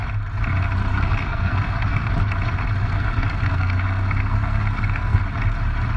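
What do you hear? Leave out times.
Briggs & Stratton LO206 single-cylinder four-stroke kart engine running loud and steady as the kart laps the track.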